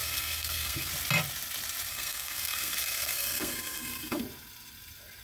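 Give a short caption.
Fish pieces sizzling as they shallow-fry in oil in a black pan.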